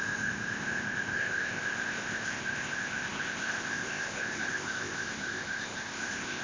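Wind blowing through garden trees and shrubs, a steady rushing noise, with a continuous high-pitched pulsing trill running underneath.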